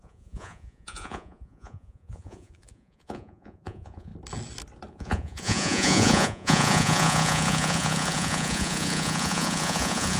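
Light clicks and knocks of metal parts being set down on a metal roof, then a Makita cordless driver runs steadily for about four seconds, driving a self-drilling hex-head tech screw through a metal base plate into the roof sheeting, and stops suddenly.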